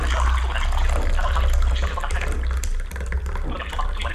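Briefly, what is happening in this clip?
Tea being poured from a glass teapot into a glass tumbler.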